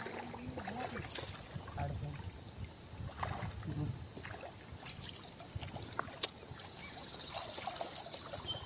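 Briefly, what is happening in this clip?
Shallow muddy water sloshing and splashing as people wade and sweep a hand net through it, over a steady high-pitched insect drone.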